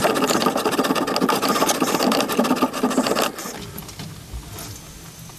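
Pipe slice being turned around a copper water pipe to cut it through, giving rapid, regular scraping clicks for about three seconds that then stop.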